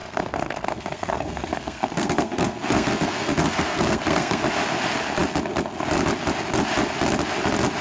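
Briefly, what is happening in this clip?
Fireworks display.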